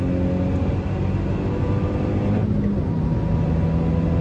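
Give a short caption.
Hyundai i20N's turbocharged 1.6-litre three-cylinder engine accelerating hard, its pitch climbing steadily.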